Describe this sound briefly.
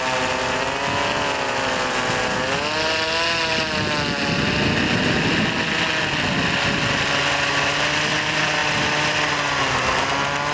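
Remote-control blimp's propeller motors running continuously, their whine rising and falling in pitch several times as the throttle changes.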